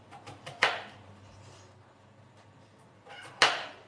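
Kitchen knife cutting a peeled potato into small pieces on a wooden cutting board: two sharp chops of the blade hitting the board, about a second in and near the end, each with a few lighter knocks just before.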